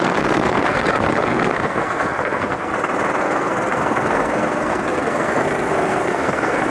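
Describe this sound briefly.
Kart engine running flat out on an onboard microphone, its pitch rising and falling as the kart accelerates and brakes through corners, under heavy wind rush.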